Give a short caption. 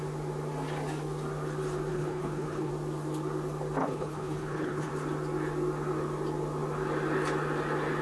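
A steady low hum.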